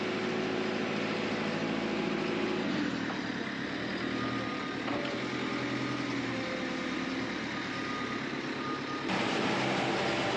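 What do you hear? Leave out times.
A few knocks.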